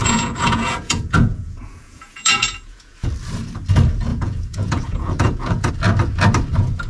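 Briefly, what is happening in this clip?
Hands working inside a York gas furnace's burner compartment, taking parts apart: scattered clicks, knocks and light metal clatter.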